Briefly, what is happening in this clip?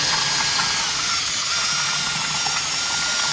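Cordless drill whining as it spins a homemade steel-rod blender in a pot of haleem.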